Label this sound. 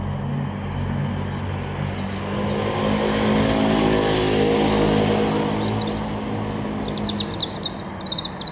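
car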